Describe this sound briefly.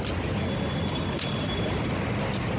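Busy street traffic: a steady low rumble of buses and other vehicles running close by at the kerb.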